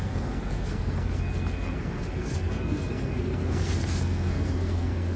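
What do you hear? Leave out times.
Railway station ambience dominated by a steady low engine-like hum.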